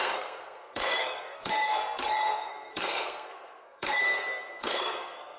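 CZ 75 SP-01 9mm pistol firing seven shots at an uneven pace, roughly one a second with a quick pair in the middle, each followed by the ringing clang of a hit steel target that fades before the next shot.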